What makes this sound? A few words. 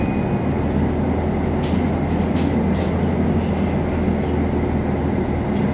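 bus engine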